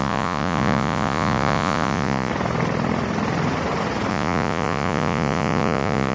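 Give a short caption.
CH-53E Super Stallion heavy-lift helicopter running steadily: the rotor and turbine engines make a continuous loud rumble and hiss.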